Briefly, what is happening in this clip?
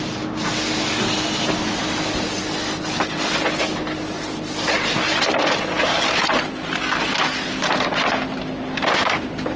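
Hands rubbing and pressing a foam traction-pad panel down onto the boat to set its pressure-sensitive adhesive: continuous scuffing.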